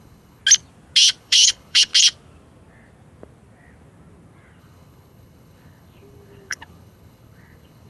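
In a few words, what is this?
francolin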